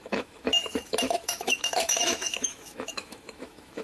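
A couple of short crunches of chewed chalk at the start, then, about a second in, a quick run of clinks and rattles against a drinking glass with a ringing note, lasting about two seconds.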